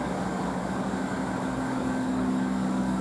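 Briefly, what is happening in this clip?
A Class 185 diesel multiple unit pulls out.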